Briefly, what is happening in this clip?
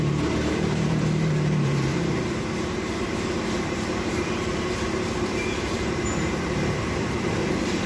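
Metal clicks and clanks from hand tools and automatic-transmission parts being worked on while the transmission is dismantled, over a steady background hum.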